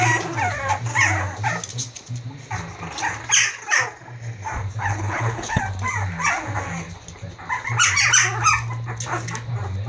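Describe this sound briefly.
Four-week-old Prague Ratter puppies yipping and barking in play as they romp and wrestle, with short high-pitched calls scattered throughout and bunching up in a few busy spells.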